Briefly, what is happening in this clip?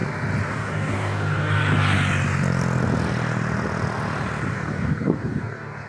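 Road traffic passing on a highway: motorcycles, cars and a heavy cargo truck go by one after another, each swelling and fading with engine drone and tyre hiss.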